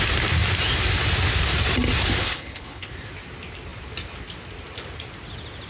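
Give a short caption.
Meatballs frying in hot oil in a cast-iron cauldron: a steady sizzle with a few knocks, as of tongs and fried balls set into an enamel bowl.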